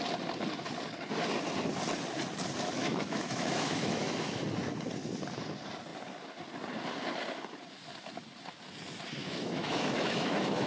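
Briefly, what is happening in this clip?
Rushing of wind over the microphone mixed with the hiss of sliding on snow, heard while travelling down a ski slope.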